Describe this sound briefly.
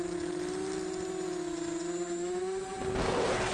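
QAV250 miniquad's brushless motors and propellers whining steadily, the pitch wavering slightly with throttle, picked up by its onboard camera.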